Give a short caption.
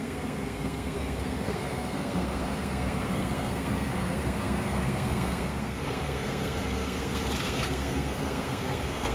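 A steady whirring hum, like a fan or machine running.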